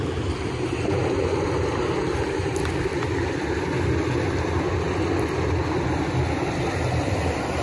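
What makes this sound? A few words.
stream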